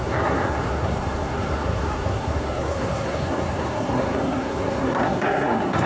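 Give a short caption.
Steel roll forming machine running with a steady mechanical hum as it forms truck-body side panels.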